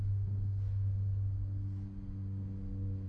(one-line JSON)
{"description": "Meetfactory, and art residency place in Prague, recorded during the performance of Handa Gote troupe.", "latitude": "50.06", "longitude": "14.41", "altitude": "197", "timezone": "Europe/Berlin"}